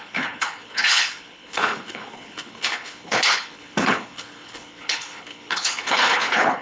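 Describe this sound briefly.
Workshop clatter of hand tools and metal parts being handled: a string of knocks, clanks and scrapes.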